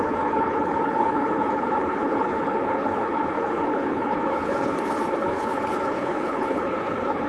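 Union Pacific coal train approaching from a distance: a steady drone of several held tones over an even low rumble.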